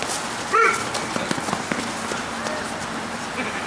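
One short shout from a player about a second in, then scattered footfalls and thuds of players running on a dirt softball infield.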